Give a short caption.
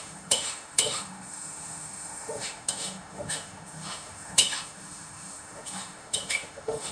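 A metal spatula stir-frying in a metal wok, scraping and clanking against the pan in irregular strokes, over a steady sizzle of food frying in oil.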